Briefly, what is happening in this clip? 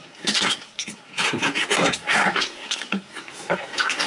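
Packing tape on a cardboard box being slit with a blade and torn, with scraping and rustling of the cardboard as the box is handled and turned over; the sounds come in irregular, uneven bursts.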